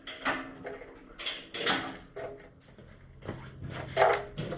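Irregular metal clunks and knocks as a hoist-hung engine is rocked by hand, its motor mounts shifting against the subframe, with a louder knock near the end as the second mount comes out of its hole.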